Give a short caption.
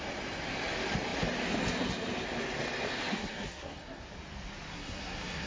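Diesel-hauled passenger train running.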